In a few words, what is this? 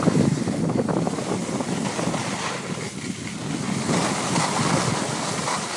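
skiing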